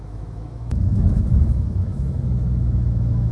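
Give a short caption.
Car engine and road noise heard from inside the moving car.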